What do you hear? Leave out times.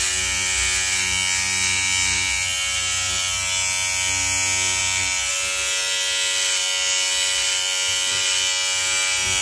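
Electric hair clipper running with a steady buzz as it shaves the side of the head short.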